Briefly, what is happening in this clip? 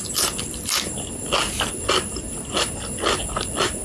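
Close-miked eating: a person chewing mouthfuls of rice and chicken gravy.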